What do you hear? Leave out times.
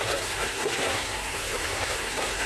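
Tomato, chicken and potato masala sizzling and bubbling in a pot, a steady crackle with a low steady hum underneath.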